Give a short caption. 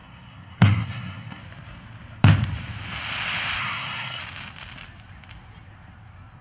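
Aerial fireworks shells bursting.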